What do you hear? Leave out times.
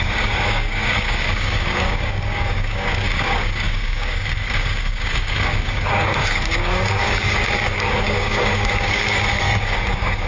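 Wind buffeting a car-mounted camera and slush and water spraying off the tyres as a turbocharged Toyota RAV4 with a 3S-GTE four-cylinder runs fast through standing water on ice, the engine note rising and falling faintly underneath.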